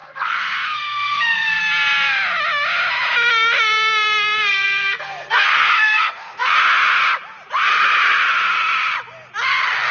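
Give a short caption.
Women screaming: a string of about ten separate, very high-pitched screams with short gaps between them, several of them sliding down in pitch.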